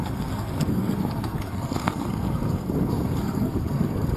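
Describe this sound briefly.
Wind buffeting and road rumble picked up by a handlebar-mounted camera on a moving bicycle: a loud, low, rushing noise that swells and eases as the bike speeds up and slows.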